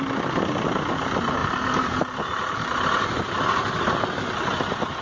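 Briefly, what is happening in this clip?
Steady engine hum of a vehicle ferry at the jetty, with the cars and motorcycles on its deck idling as they wait to drive off.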